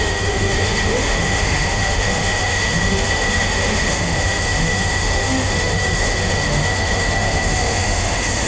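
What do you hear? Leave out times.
Old belt-driven log sawmill and its drive machinery running at a show: a loud, steady mechanical clatter and rumble with a thin, steady whine over it.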